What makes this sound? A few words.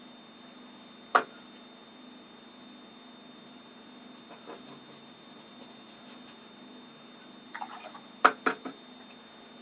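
hum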